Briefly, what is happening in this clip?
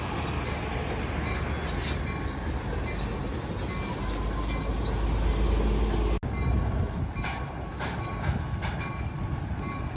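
ALCO RS-1 road switcher's turbocharged six-cylinder 539 diesel working under load as it pulls a train of loaded aggregate hopper cars, with the rolling rumble of the cars and a regular clicking from the train.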